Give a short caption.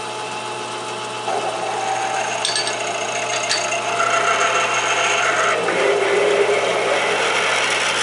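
Metal lathe running while a twist drill in the tailstock chuck drills the center of an aluminium pulley blank: a steady motor hum with the drill cutting.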